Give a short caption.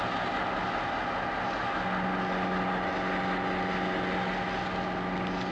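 EMD 645 V8 diesel engine of a DBR class locomotive idling steadily, a continuous low engine drone.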